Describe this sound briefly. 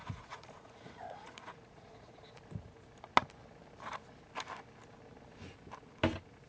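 Kittens scrambling and jostling while they nurse: scattered scuffs, rustles and a few sharp knocks on carpet.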